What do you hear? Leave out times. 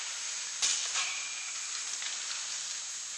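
Ice hockey pickup game: skate blades scraping the ice with a steady hiss, broken by several sharp clacks of sticks and pucks striking.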